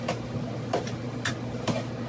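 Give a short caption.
Scattered light clicks and taps of a fork against a bowl and plate as raw tilapia fillets are dipped in egg and moved about, over a low steady hum.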